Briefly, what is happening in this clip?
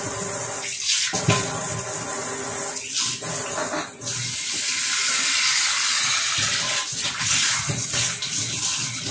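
Kitchen tap running steadily into a stainless steel sink as dishes are rinsed under the stream, with scattered knocks and clinks of the dishes.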